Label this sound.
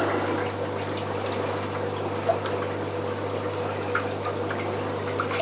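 water splash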